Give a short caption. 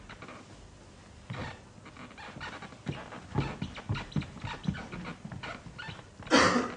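A performer's movements on a bare stage while miming a table tennis match: irregular thumps and scuffs of feet and body.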